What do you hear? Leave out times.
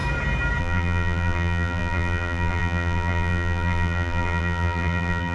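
Railroad grade-crossing warning bell ringing on and on, a set of steady high tones, over a low engine rumble.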